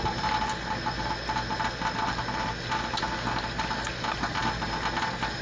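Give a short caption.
Water running from a kitchen tap into a stainless steel sink while soapy hands rub and lather under the stream: a steady splashing hiss with many small wet clicks.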